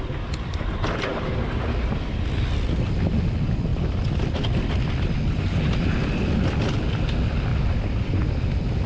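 Wind buffeting the camera microphone and knobby mountain-bike tyres rolling over loose gravel on a downhill dirt road, a steady rumble with a few light rattles in the first couple of seconds, growing slightly louder a few seconds in.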